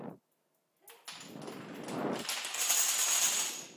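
Wooden Jenga blocks and dominoes toppling in a chain on a hardwood floor. A short clatter breaks off, and about a second in a rapid run of clicks starts up, builds into a dense clatter and dies away near the end as the chain stops short of finishing the course.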